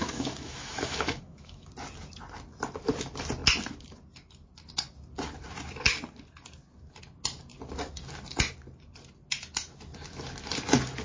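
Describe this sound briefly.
Scissors cutting and scraping through packing tape along a cardboard box's seam, with tape tearing and cardboard rustling in irregular bursts as the flaps are pulled open.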